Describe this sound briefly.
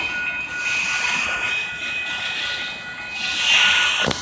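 Norfolk Southern freight train of covered hoppers and gondola cars rolling through a level crossing, its wheels rumbling and clattering over the rails, with the crossing bell ringing steadily.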